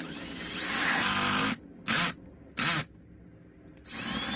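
Cordless drill with a twist bit drilling a hole through the boat's cabin ceiling. A long run of about a second and a half with the motor whine rising, two short trigger blips, then a second run near the end.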